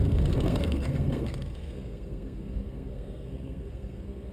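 Cessna 172's piston engine idling, then shut down about one and a half seconds in, clattering briefly as it stops and leaving a lower steady hum.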